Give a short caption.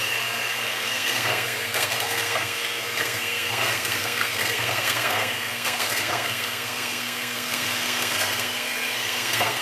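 Electric hand mixer running steadily with a motor whine, its beaters whipping a mix of instant coffee, brown sugar and ice water in a glass bowl, with occasional faint clicks.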